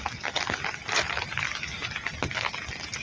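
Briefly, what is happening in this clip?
Light rain falling on wet pavement: a faint, even patter with scattered sharp clicks at irregular intervals.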